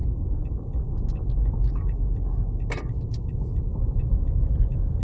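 Inside a moving car: the steady low rumble of engine and tyres on the road, with faint small ticks and rattles scattered through it and one sharper click about two and a half seconds in.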